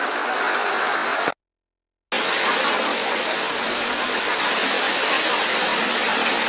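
Steady rushing noise of flash-flood water streaming across a road, with rain falling. The sound cuts out into silence for under a second about one and a half seconds in, then resumes.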